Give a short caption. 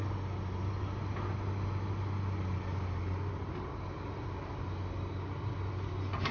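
Komatsu hydraulic excavator's diesel engine running steadily, working harder in two stretches as the hydraulics load it.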